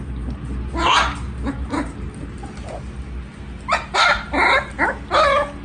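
Siberian husky puppies giving short, high-pitched barks: one about a second in, then a quick run of about five between four and five and a half seconds in.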